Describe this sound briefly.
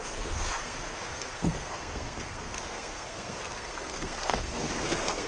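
Kayak running down a shallow riffle: water rushing and splashing around the hull as the paddle dips in stroke after stroke.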